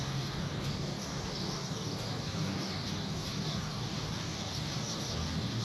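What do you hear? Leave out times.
Outdoor garden ambience: birds chirping faintly over a steady low background rumble.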